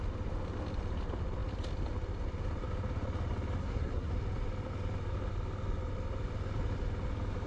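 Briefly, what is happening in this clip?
Motorcycle engine running at a steady pitch while riding on a gravel road, with heavy wind rumble on the microphone and tyre noise on the gravel.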